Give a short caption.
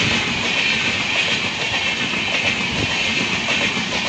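Humsafar Special passenger train, hauled by an electric locomotive, passing close by at speed.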